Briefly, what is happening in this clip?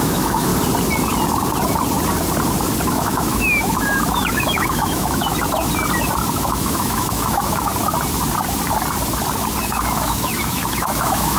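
Outdoor rice-paddy field ambience.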